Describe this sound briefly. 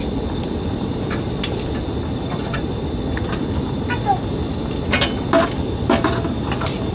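Metal tongs clicking and tapping against a stainless steel pot and a wire basket as meat and bean sprouts are added to the pot.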